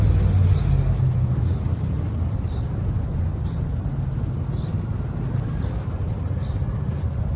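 Steady street traffic rumble, with a few faint short high chirps scattered through it.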